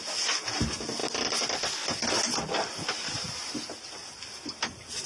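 Irregular clicks and rustles of close handling, thickest in the first half, with a single sharp click near the end, over a steady high hiss.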